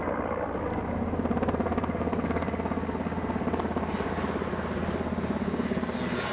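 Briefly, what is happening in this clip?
Loud, steady low engine drone under a rushing, wind-like noise.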